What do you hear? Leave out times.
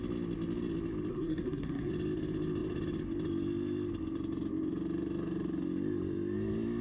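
Dirt bike engine running under way, its pitch rising and falling again and again as the throttle is opened and closed.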